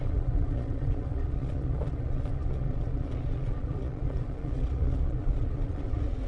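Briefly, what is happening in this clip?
Boar-bristle shaving brush swishing as lather is worked onto the face, over a steady low mechanical rumble with a faint hum.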